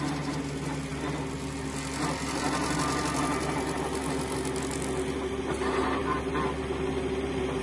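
Engine of a piece of tree-removal equipment running steadily.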